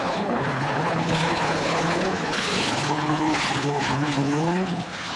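Citroën Saxo VTS rally car's four-cylinder engine revving hard as it passes close by, its pitch rising and falling several times as the driver works the throttle and gears through a corner, with tyre and road noise.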